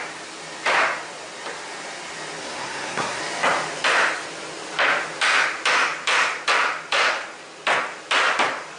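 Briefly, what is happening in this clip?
Sharp wooden knocks, about fifteen, some in quick runs, as the joints of a wooden frame are knocked together to seat them.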